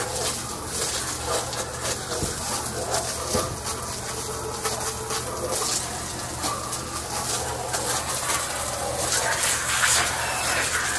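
Water from a garden-hose spray wand splashing steadily into a plastic kiddie pool as it fills.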